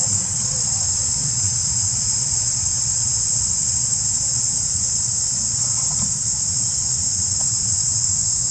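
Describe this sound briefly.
A steady, high-pitched insect chorus buzzing without a break, over a low steady rumble.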